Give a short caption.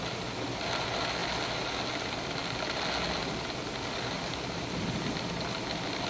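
Thunderstorm: steady rain with low rumbles of thunder rolling in several times.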